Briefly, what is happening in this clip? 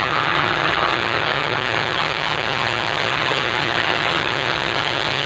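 Floodwater churning and sloshing as a vehicle pushes through a flooded street, over the steady low hum of a truck engine.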